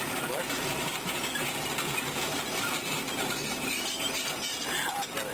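Crawler excavator's diesel engine running steadily as it digs with its bucket, with intermittent clatter from the bucket working soil and stones.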